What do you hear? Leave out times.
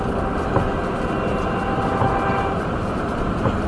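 Car driving on a wet road, heard from inside the cabin: a steady rush of road and tyre noise.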